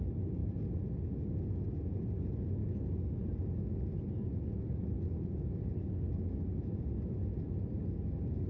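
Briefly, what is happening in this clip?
Airliner engine and airflow noise in flight after takeoff: a steady low rumble with a faint thin tone above it.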